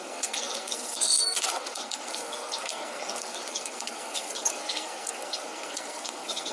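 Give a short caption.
Scattered light metal clinks and taps of painted steel bars being handled and set down on a concrete floor, a few sharper knocks among them.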